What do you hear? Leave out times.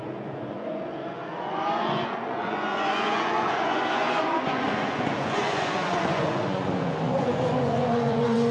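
Open-wheel race car engines at high revs as several cars pass, the pitch climbing in steps through the gears and falling away, with more than one engine heard at once at times.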